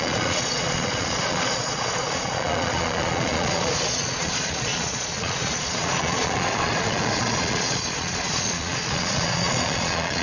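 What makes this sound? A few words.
freight train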